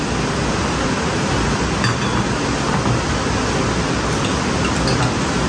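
Spoons clinking a few times against ceramic bowls and plates while eating, over a loud steady hiss.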